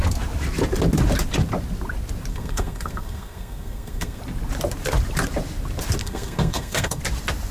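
Scattered knocks and clicks on a small open boat as a fish is handled over the side, over a steady low rumble of wind and sea.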